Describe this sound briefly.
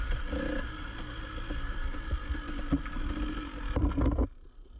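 Dirt bike engine revving up and down as the bike is ridden over a rough trail, with clatter from the bike over rocks and roots.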